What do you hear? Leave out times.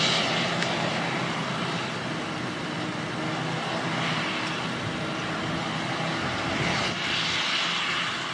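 Claas Jaguar 870 self-propelled forage harvester chopping grass for silage and blowing it into a trailer, its engine and chopping gear running in a steady drone, with the tractor pulling the trailer alongside.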